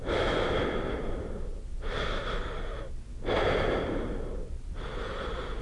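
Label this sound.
breathing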